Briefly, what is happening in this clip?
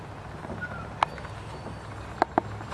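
Creek water lapping against a kayak hull while it sits near the bank.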